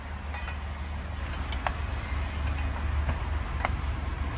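Low rumble of wind on the microphone, with a few light clinks of spoons and dishes.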